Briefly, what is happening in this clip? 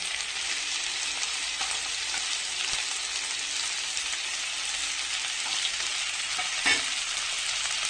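Boiled mutton pieces frying in hot oil with fried onions in a nonstick kadai.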